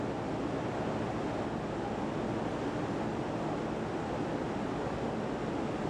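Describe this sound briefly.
Steady, even rushing noise of an E231-800 commuter train standing at an underground platform with its equipment running.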